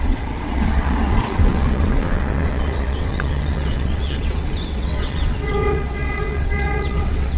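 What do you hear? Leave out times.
Birds chirping again and again over the low, steady hum of street traffic.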